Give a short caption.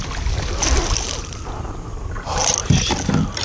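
Loud water splashing and sloshing close beside a kayak, with knocks against the hull, as a hooked striped bass swirls at the surface.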